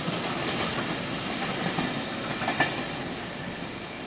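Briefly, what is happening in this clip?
Freight train running away along the track, its wheels clacking over rail joints while the rumble fades steadily.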